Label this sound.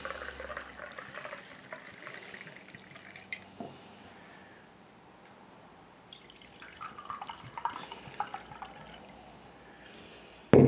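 liquid pouring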